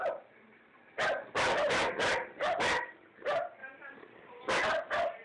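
German Shepherd dog growling and barking close up, in about a dozen short, harsh, loud bursts that come in quick clusters with brief pauses between. It is a hostile, aggressive display.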